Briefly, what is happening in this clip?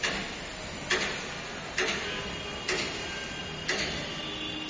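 Hammering on metal.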